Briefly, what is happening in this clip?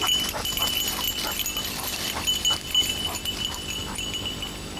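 A small collar bell on a working hunting dog tinkling unevenly as the dog moves through the scrub.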